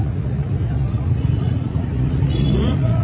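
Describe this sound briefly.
Street noise: motorcycle engines running in a steady low rumble under crowd chatter.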